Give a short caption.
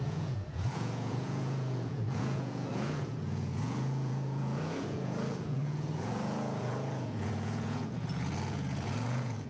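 Off-road truck engine running loud, its revs rising and falling.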